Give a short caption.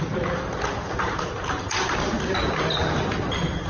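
Table tennis rallies: the ping-pong ball clicking off paddles and table in quick back-and-forth exchanges, over a steady murmur of voices in a large hall.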